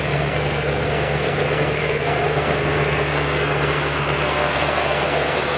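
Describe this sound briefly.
Tractor engines running steadily at a tractor pull, as a tractor passes close by.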